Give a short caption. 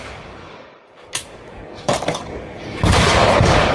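Shotgun shots fired at clay targets.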